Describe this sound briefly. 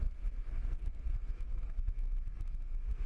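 4WD engine running as the vehicle drives through creek water, with water rushing around it.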